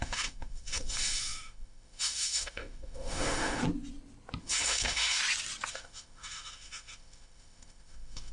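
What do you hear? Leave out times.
A sheet of graph paper being folded and creased by hand: irregular bursts of rustling and crinkling as corners are turned down and the folds pressed flat.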